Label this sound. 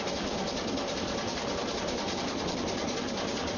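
steam whistle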